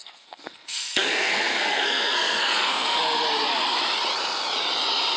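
Hand-held gas torch starting up abruptly about a second in, then hissing loudly and steadily at full flame.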